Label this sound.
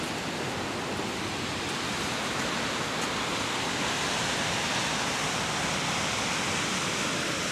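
ocean surf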